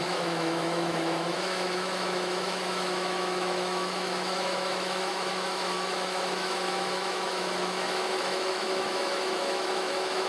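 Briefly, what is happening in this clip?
Countertop blender motor running steadily at high speed, blending frozen blueberries into a green smoothie.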